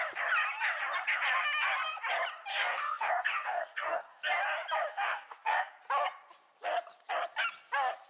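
A pack of beagles baying on a hot rabbit track, many voices overlapping at first, then thinning to separate barks in the second half.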